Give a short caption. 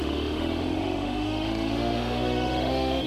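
Yamaha XTZ 125's single-cylinder four-stroke engine, fitted with an aftermarket WACS exhaust, pulling under acceleration with its pitch rising steadily.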